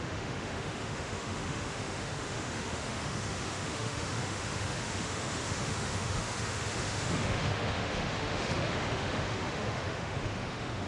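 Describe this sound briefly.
Shallow, rocky forest stream flowing: a steady, even rush of water.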